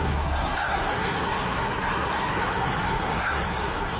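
Fire engine's diesel engine running low as the truck rolls slowly to a stop, with two short brake squeaks. Near the end a sudden loud air-brake hiss as the brakes are set.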